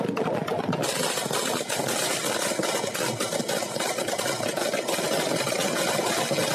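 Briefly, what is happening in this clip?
A long string of firecrackers (a ladi) going off on the ground: a dense, rapid, unbroken crackle of small bangs.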